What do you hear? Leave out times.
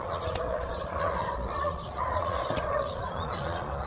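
A continuous overlapping chatter of many animal calls, with scattered sharp high clicks.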